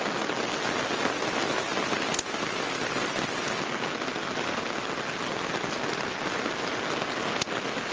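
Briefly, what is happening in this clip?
Heavy rain pouring down.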